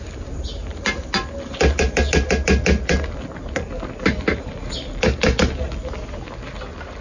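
Slotted spoon clicking against the sides of an enamelled frying pan while stirring a thick cream sauce: a couple of taps, then a quick run of about five clicks a second, then a few more.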